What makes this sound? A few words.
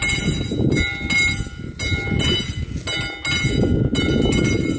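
crossing bell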